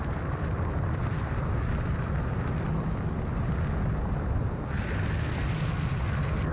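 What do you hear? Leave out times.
Wind buffeting a camera's microphone in flight: a steady, heavy rumble with a rushing hiss above it.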